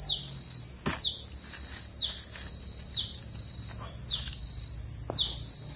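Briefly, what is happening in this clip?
Steady high-pitched chorus of insects chirring.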